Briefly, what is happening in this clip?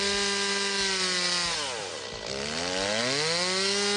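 Gasoline chainsaw cutting along a spruce log. The engine revs up, holds under load in the wood and drops back again several times.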